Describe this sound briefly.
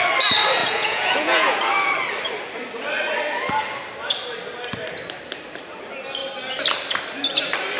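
Basketball bouncing on a hardwood gym court, with sharp knocks throughout, under shouting voices of players and spectators echoing in the gym. Several louder calls stand out.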